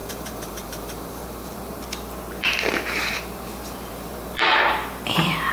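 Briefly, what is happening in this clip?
Small glass spice jars handled over a granite countertop. Faint ticking of dried herbs shaken from a jar comes first.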